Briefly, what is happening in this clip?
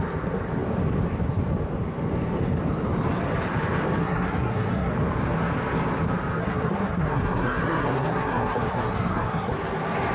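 Wind buffeting the microphone of a moving action camera, mixed with the steady noise of traffic on the adjacent road, which swells and fades as vehicles pass.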